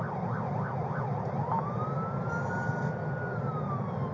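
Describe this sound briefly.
Police car siren wailing, heard from inside the pursuing patrol car: slow rises and falls in pitch.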